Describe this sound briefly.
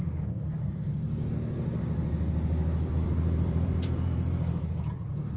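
Semi truck's diesel engine pulling on the road.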